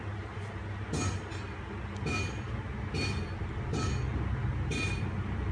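A series of about six short clicks, roughly one a second, as an iPhone 4 is handled and brought from its lock screen to the passcode screen, over a steady low hum.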